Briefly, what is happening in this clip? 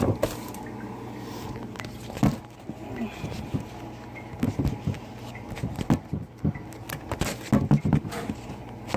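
Handling noise of a phone camera being picked up, moved and set down: irregular knocks, clicks and rubbing in clusters, over a steady low hum.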